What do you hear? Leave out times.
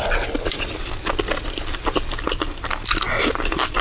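Close-miked chewing and biting of food: irregular crunchy bites and wet mouth clicks, in quick succession.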